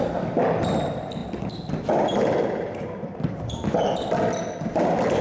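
Racquetball court: several sharp pops of the hollow rubber ball off racquets, walls and floor, ringing in the enclosed court, with short high squeaks of court shoes on the floor in between.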